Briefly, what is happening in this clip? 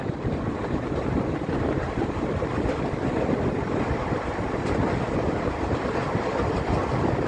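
Wind buffeting the microphone out of a moving passenger train, over the noise of the train running on the track.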